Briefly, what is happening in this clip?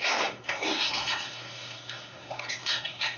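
Panini Prizm trading cards and their foil packs being handled: irregular sharp clicks and snaps as cards are tapped and flicked through, with short stretches of pack wrapper crinkling.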